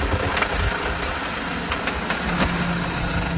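Chainsaw running steadily as it cuts through a tree limb, then a few loud sharp cracks near the end as the limb breaks away and falls.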